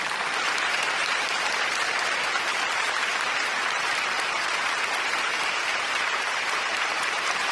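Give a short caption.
Sustained applause from a large crowd, an even steady clapping with no pauses.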